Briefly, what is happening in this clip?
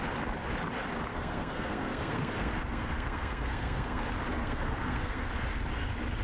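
Steady, loud wind rush over the microphone of a mountain bike ridden flat out down a trail, mixed with the rumble of the bike running over the ground.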